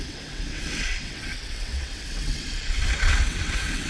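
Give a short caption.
Skis sliding and scraping over groomed snow during a fast downhill run, a continuous hiss with occasional knocks, with wind rumbling on the microphone.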